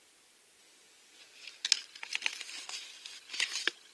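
A folded paper collector's leaflet being handled and unfolded, crinkling and crackling in a quick series of rustles that start about two seconds in.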